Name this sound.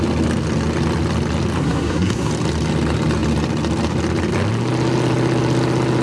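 drag racing engines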